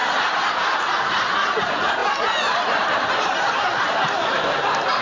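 Studio audience laughing steadily, many voices together, with no letup.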